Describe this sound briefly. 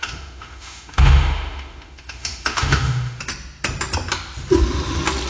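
Sloan wall-hung toilet flushing through its flushometer valve.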